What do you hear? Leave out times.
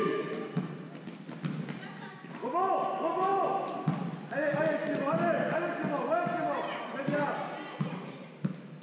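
A basketball dribbled and bouncing on a sports-hall floor, with boys' voices calling and shouting over it, all echoing in the large hall.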